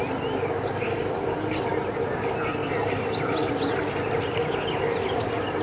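Many small birds chirping and whistling in quick, short calls, over a steady low hum.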